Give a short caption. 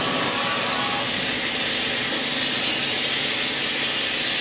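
OKK HM80S horizontal machining center running under power: a steady mechanical hum under a loud, even hiss.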